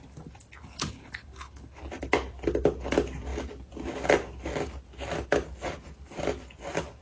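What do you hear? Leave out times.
Close-up chewing and crunching of humidifier freezer frost, a soft powdery ice, as a rapid run of small crackling crunches.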